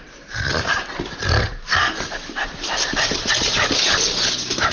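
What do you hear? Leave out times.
French bulldog breathing hard and noisily through its short nose as it tugs at a rubber ring toy.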